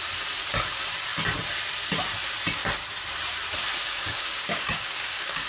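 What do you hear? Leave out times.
Diced chicken sizzling in a stainless steel frying pan while being stirred with a slotted spatula, which scrapes and taps against the pan at irregular moments over a steady frying hiss.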